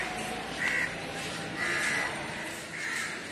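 Crows cawing repeatedly, about one call a second, with one longer call near the middle.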